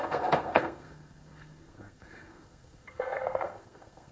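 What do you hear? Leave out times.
Kitchen handling noise.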